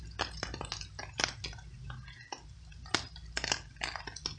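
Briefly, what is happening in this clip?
Stray tabby cat chewing small pieces of cooked veal: a quick, irregular run of wet smacking clicks.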